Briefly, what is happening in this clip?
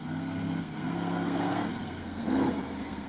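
Range Rover V8 engine revving hard under acceleration.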